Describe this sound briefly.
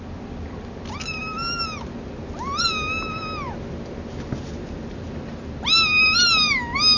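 Hairless Bambino Sphynx kitten meowing again and again: about eight high, short meows.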